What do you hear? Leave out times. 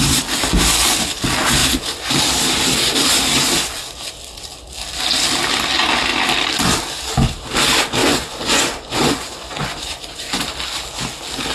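A sponge scrubbing a sink basin coated in thick, foamy cleaning paste: continuous wet rubbing in irregular strokes.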